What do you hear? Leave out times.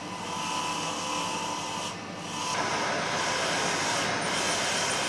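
Power-tool and hand-tool noise of soapstone being worked: a machine running while a tool scrapes and rubs against the stone, starting and stopping abruptly several times.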